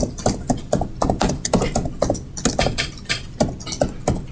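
Typing on a computer keyboard: a quick, uneven run of faint keystrokes, several a second.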